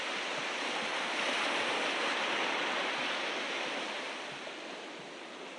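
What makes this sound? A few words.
ocean waves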